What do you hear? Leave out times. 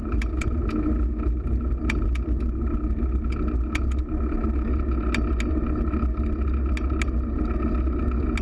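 Riding noise of a fixed-gear bicycle heard from a handlebar-mounted camera: steady wind rush and road rumble, with frequent short clicks and rattles.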